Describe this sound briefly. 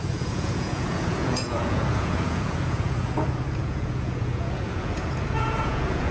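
Road traffic.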